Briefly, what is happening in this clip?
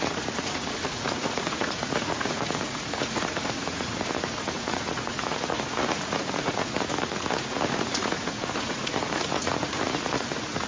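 Steady rain falling on trees, shrubs and a wooden deck: an even hiss thick with the patter of individual drops.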